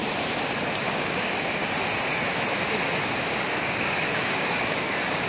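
Waterfall: water sliding and splashing down a steep bare rock face, a steady rushing noise that does not let up.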